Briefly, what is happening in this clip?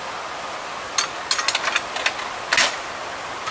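Metal clicks and knocks from an RV door lock's handle assembly being pulled off and handled.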